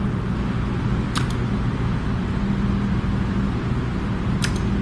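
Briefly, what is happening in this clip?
Momentary push buttons pressed in turn on a relay lamp-control circuit. Three sharp double clicks come as the button and the relay it drives switch over.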